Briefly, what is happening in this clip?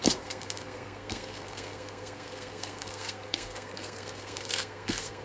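Clear plastic cling wrap crinkling and rustling in a few short, scattered crackles as hands roll ground pork into a sausage log inside it. A steady low hum runs underneath.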